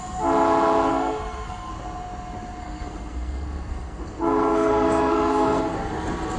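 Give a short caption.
South Shore Line electric passenger train departing.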